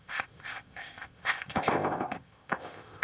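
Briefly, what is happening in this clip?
Hands handling model rocket parts: a string of small clicks, taps and scrapes.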